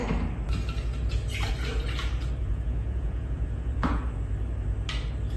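Coffee splashing and dripping through a paper filter in a plastic funnel into a glass bottle: a spell of short splashes in the first couple of seconds, then two single drops about four and five seconds in.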